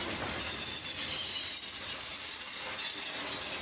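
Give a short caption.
Norfolk Southern freight train's cars rolling past close by: a steady rumble and clatter of steel wheels on rail, with high-pitched wheel squeal coming and going.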